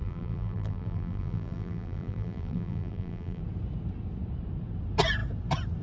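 Low, steady rumble of a car moving slowly in city traffic, heard from inside the cabin, with a person coughing twice in quick succession about five seconds in.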